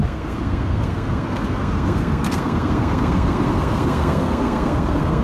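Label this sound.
road traffic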